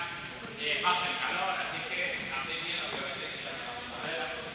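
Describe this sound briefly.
Indistinct voices talking in the background.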